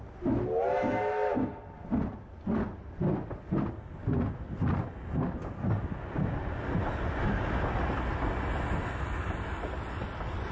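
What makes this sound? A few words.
steam locomotive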